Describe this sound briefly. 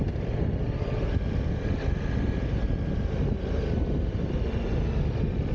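Motorcycle under way, engine running with heavy wind rush over the microphone.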